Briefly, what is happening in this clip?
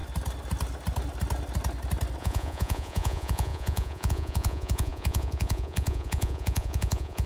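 1987 Harley-Davidson Heritage Softail's 1340 cc Evolution V-twin idling steadily, its exhaust beating in a quick, even pulse.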